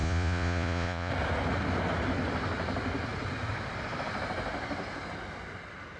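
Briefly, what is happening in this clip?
Metro-North commuter train passing through the station.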